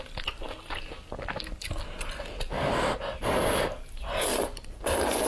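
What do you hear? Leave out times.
Close-miked mouth sounds of eating spicy fire-chicken noodles with beef: repeated loud slurps of noodles and wet chewing, coming in clusters with quieter chewing between.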